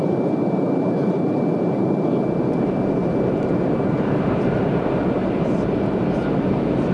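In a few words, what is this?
jet airliner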